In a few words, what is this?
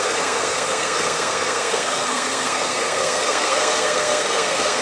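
hair dryer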